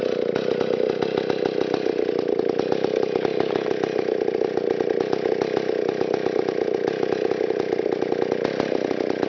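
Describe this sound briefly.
Stihl 090 chainsaw's big two-stroke engine idling steadily while the saw rests on the ground.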